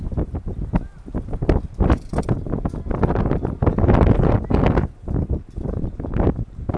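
Wind buffeting an outdoor microphone: a low rumble with irregular knocks and crackles, thickest about halfway through.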